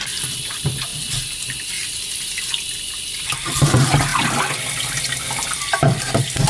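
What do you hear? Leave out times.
Kitchen tap running into a stainless-steel sink while raw oysters are rubbed and rinsed by hand in a metal colander.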